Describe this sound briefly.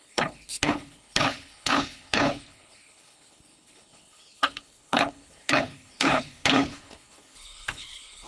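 Hammer driving nails through thin wooden slats into the frame of a slatted crate, in short runs of two to five blows with pauses between.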